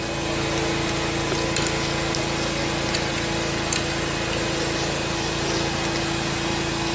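Steady low hum with a few light clicks about one and a half to four and a half seconds in, as small test clips and a resistor's leads are handled and clipped onto terminals.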